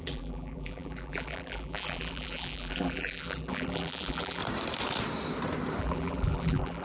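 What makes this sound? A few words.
crinkling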